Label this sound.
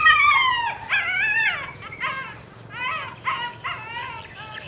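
dog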